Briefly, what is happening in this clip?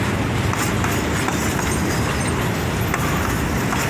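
Freight train of boxcars and covered hopper cars rolling past close by: a steady rumble of steel wheels on rail, with frequent clicks and clanks from the wheels and couplings.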